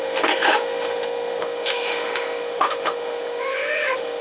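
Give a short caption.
A small animal mewing.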